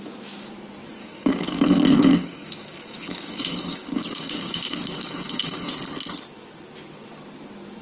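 Kitchen sink faucet turned on about a second in, a loud gush at first, then water running and splashing over a plastic measuring spoon being rinsed under the stream. The tap shuts off suddenly about a second and a half before the end.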